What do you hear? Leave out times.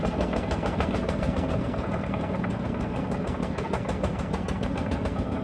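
The single-cylinder diesel engine of a towable concrete mixer and hoist running.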